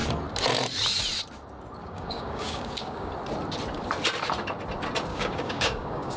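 Stepladder being handled and moved: scattered sharp clicks and knocks over a steady background rush, with a louder noisy stretch about half a second in.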